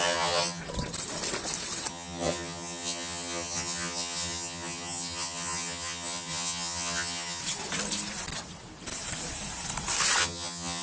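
Tap water running into a plastic colander of chopped greens and splashing as hands rinse and stir the herbs, with scattered small clicks of handling; briefly louder near the end.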